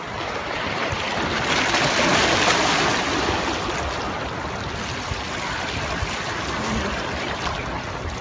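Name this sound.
ocean waves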